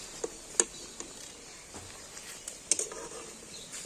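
A few light, sparse clicks and taps of a metal ladle against an iron karai of hot water and jackfruit chunks, over a faint steady hiss.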